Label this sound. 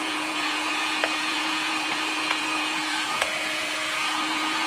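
heat gun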